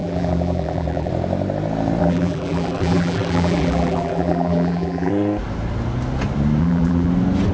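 Hyundai Veloster N's 250 hp turbocharged 2.0-litre four-cylinder accelerating hard. The revs climb, fall back and climb again several times.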